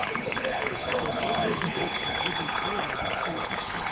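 Indistinct voices talking in the background, quieter than the commentary, over outdoor noise with a few faint steady high tones and scattered light clicks.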